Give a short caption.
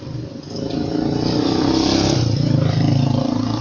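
A motor vehicle driving past.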